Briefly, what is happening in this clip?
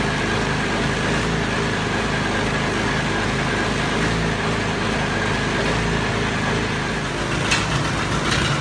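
Caterpillar D4 crawler's diesel engine idling steadily.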